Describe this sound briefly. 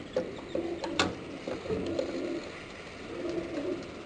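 Homing pigeons cooing in low, repeated murmurs, with scattered sharp clicks and knocks.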